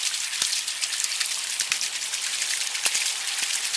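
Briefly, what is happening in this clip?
Water running down a copper rain chain of shallow square pagoda cups, splashing steadily from one cup into the next with a dense patter of drips.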